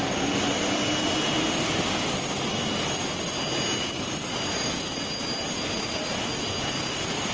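Steady whine of a 4-axis CNC drilling machine's electric spindle, with several thin high-pitched tones, over a constant din of machinery.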